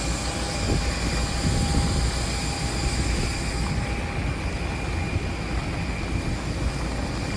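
Steady aircraft noise: an even rushing roar with a low rumble underneath and a faint high whine held throughout.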